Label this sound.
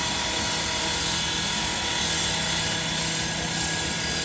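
power saw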